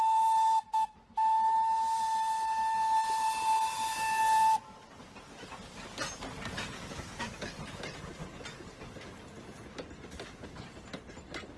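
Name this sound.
train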